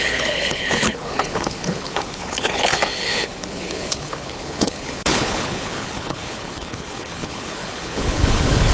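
Keys jangling and the latch of a plastic motorcycle top box clicking as it is unlocked and opened, followed by paper rustling. An even hiss comes in suddenly about halfway through, and a low rumble builds near the end.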